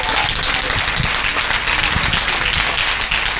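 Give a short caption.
Audience and people on stage applauding, a dense, steady clatter of many hands clapping, with a few voices faintly mixed in.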